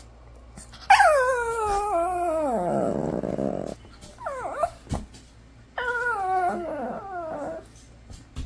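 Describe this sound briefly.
Shih Tzu 'talking': five drawn-out whining calls, most sliding down in pitch, the last wavering up and down.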